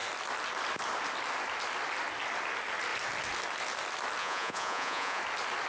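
Audience applauding after a talk, a dense and steady clapping.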